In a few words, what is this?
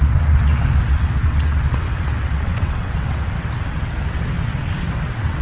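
bumblebee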